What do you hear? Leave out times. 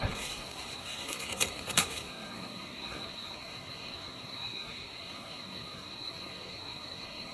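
Crickets trilling steadily in one continuous high note.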